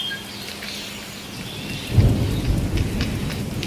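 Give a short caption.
Food-preparation handling sounds.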